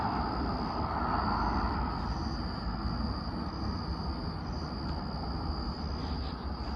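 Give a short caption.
A car drives over the crossing and away.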